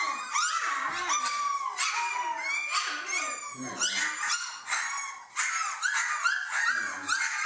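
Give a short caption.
A litter of three-week-old Jamthund (Swedish Elkhound) puppies whining and squealing together in a constant chorus of overlapping high-pitched cries. The pups are crying for their mother, who comes in to nurse them.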